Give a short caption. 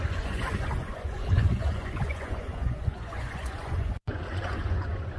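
Small bay waves lapping gently onto a sandy beach.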